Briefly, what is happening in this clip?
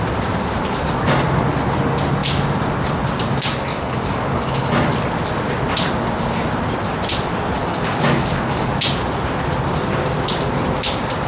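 Steady rain falling, with scattered sharp taps of single drops, some much louder than the rest, at irregular intervals.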